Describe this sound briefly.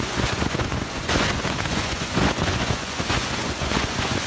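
Chainsaw cutting into a block of ice, throwing a spray of ice chips.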